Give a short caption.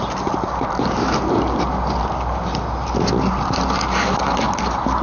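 Camera handling noise: scattered small clicks and crackles over a steady low hum and hiss.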